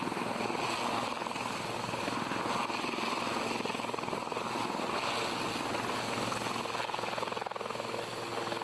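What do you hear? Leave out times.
Air ambulance helicopter's turbine engines and rotors running at lift-off power, a steady loud drone with a low hum, as it lifts off the helipad, hovers and climbs away.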